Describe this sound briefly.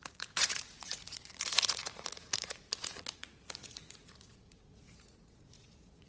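A Panini Select baseball card pack's wrapper being torn open and crinkled by hand.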